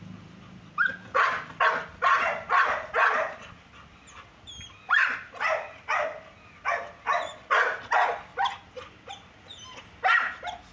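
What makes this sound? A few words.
dog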